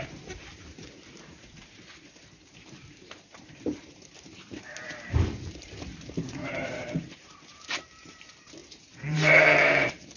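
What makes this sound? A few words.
sheep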